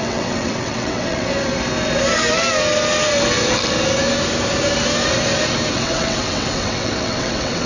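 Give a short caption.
Cheerson CX-30 quadcopter's motors and propellers whining in flight, the pitch wavering with throttle changes.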